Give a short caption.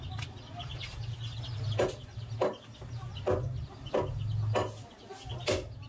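Butcher's cleaver chopping goat meat on a wooden log chopping block.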